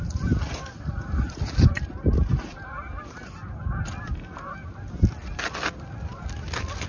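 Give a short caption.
A flock of birds calling continuously in the background, many short wavering calls overlapping, over low rumbling and a few sharp clicks.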